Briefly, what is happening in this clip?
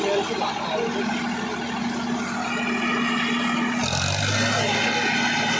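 Farmtrac 45 Supermaxx tractor's diesel engine straining under load as it tries to climb out of a sandy trench towing a trolley.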